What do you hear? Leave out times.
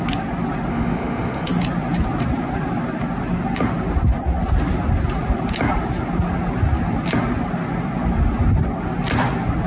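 Metal scissors cutting through clear adhesive tape around a paper cutout.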